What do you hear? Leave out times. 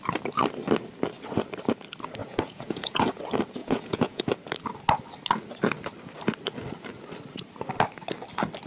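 Close-up biting and chewing of a white chalk-like lump coated in chocolate spread.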